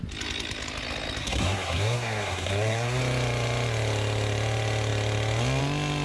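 Chainsaw starting up about one and a half seconds in, then running at a steady speed, and revved higher near the end.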